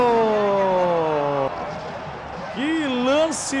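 A male football commentator's voice: one long drawn-out shout whose pitch falls steadily for about a second and a half. After a short lull, excited commentary comes in near the end.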